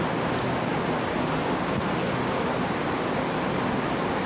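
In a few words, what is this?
noise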